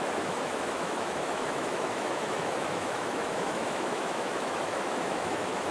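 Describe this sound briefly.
A forest river flowing, a steady, even sound of running water.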